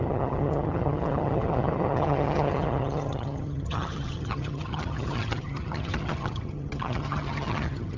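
A steady rushing of water and wind as the small boat moves along. About three and a half seconds in it gives way to quieter sloshing and small splashes as a man wades through shallow water carrying a cast net.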